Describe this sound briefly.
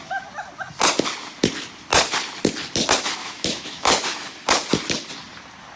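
Aerial fireworks going off: a rapid, irregular string of sharp bangs from the bursting shells.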